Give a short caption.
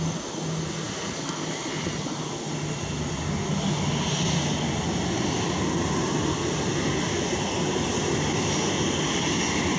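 Boeing 737-800's CFM56-7B jet engines running at taxi power as the airliner turns and taxis on the runway.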